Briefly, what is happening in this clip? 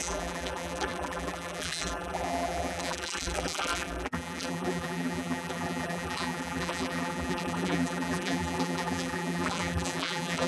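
Light clicks, taps and rustles of hands handling and routing electrical wiring, scattered irregularly, over a faint steady hum.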